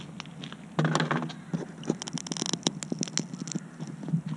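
Handling noise on a small FPV quadcopter's onboard camera: irregular clicks, taps and scrapes as the drone is picked up and turned over by hand, with no motor sound.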